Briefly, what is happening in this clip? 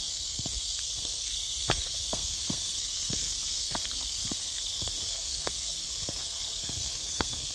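Steady high-pitched chorus of insects, with scattered footsteps scuffing and tapping on bare rock.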